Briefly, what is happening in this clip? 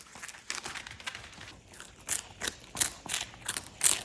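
Maltese dog crunching and chewing a dried treat strip.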